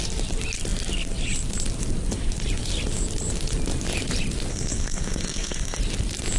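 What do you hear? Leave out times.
A fire crackling, with irregular sharp pops over a low steady rumble.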